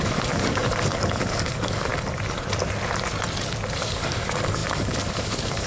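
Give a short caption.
Fat-tire bicycle rolling along a dirt trail: a steady low rumble from the tyres with many small, irregular crackles and ticks from leaves and grit under the wheels.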